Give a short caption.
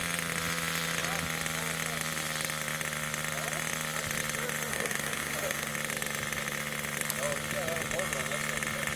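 Engine of a 12-foot radio-controlled ultralight model plane running at part throttle while it taxis.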